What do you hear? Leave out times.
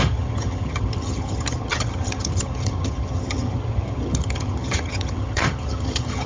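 Trading cards and plastic card holders being handled at a table.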